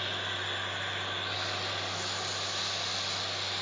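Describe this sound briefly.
Truck-mounted borewell drilling rig and its air compressor running: a steady low engine drone under a strong hiss of compressed air.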